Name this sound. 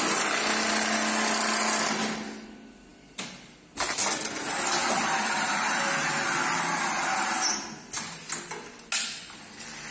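sewing machine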